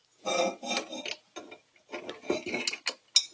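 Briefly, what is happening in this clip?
Light, irregular clicks and taps of small metal parts as screws are started finger-tight into the Ender 6 3D printer's black aluminium extrusion frame.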